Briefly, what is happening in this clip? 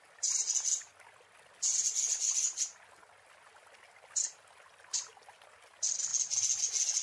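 Female robin's lure call, played to draw in a male.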